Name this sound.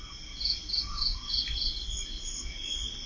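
cricket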